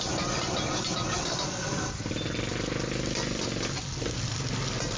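Steady noise of a high-output gas wok burner running under a carbon-steel wok, with food sizzling and the flames flaring. In the first two seconds a metal ladle scrapes and clanks against the wok in quick strokes.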